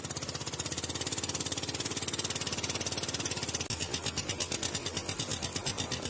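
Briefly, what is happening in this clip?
Engine of a small wooden river longboat running under way, a fast even putter, with water rushing past the hull.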